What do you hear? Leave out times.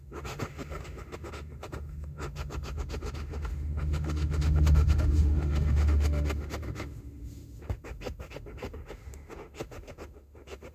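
A coin scratching the coating off a lottery scratch-off ticket in rapid strokes, stopping briefly between spots.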